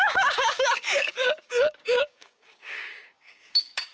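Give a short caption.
A boy laughing and yelping without words, in quick wavering bursts.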